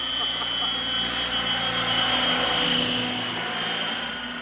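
Align T-Rex 700 radio-controlled helicopter in flight: a steady high whine over the rush of its rotor blades. It grows louder toward about three seconds in as it passes close, then eases off.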